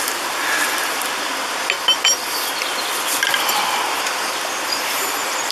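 Metal cutlery clicking against a wooden plate and stone. There are three sharp clicks about two seconds in, the last the loudest, and a short rattle of smaller clicks about a second later, over a faint steady outdoor background.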